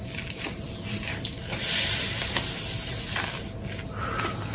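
Adhesive surgical dressing tape being peeled slowly off skin: a soft tearing hiss lasting about two seconds, starting about two seconds in, with a few faint crackles around it.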